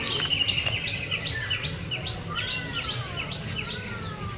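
Birds calling: many short, quick high calls repeated throughout, with a couple of longer, slowly falling whistles in the middle.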